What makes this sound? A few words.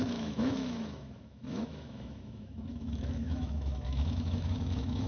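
dragster engine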